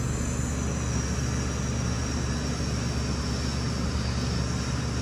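Steady low hum and hiss of background noise, with no distinct event.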